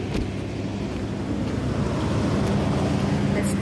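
Car engine idling with a steady low hum, freshly started in winter cold. A single knock comes about half a second in.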